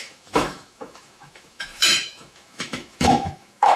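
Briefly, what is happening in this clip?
Scattered sharp taps and clicks, about a dozen with quiet between.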